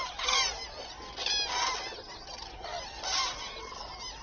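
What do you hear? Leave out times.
A large flock of common cranes calling.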